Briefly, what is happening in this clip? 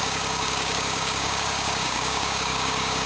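The LifeTrac open source tractor's engine running steadily.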